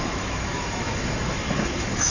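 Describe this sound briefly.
Handling knocks and clinks from the detached plastic wheel of a child's ride-on motorbike being moved and set down on paving.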